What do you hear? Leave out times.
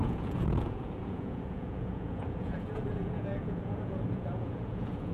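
Steady engine and road noise inside a vehicle's cabin while driving in city traffic.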